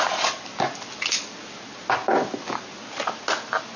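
Sealed cardboard trading-card boxes being handled and shifted on a shelf: a run of light knocks and short rustles, the loudest about two seconds in.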